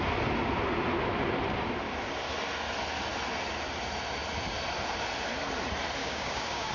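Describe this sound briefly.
Airbus A380 jet engines running steadily as the four-engined airliner rolls along the runway: a loud, even rushing noise.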